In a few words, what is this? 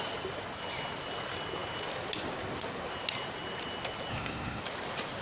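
wood chopping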